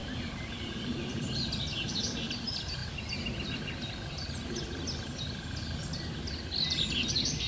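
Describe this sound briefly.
Several birds singing and chirping, with many short high calls throughout, over a thin steady high tone and a low steady background hum.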